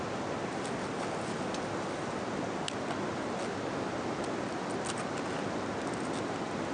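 River rushing close by: a steady, even roar of running water. Two brief sharp clicks break through it, about two and a half seconds in and near the end.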